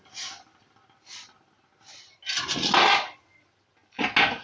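A large iron pan scraping and knocking against a brick floor as it is tipped over. There are a few short scrapes, a longer loud one about three seconds in, and a sharp clank near the end.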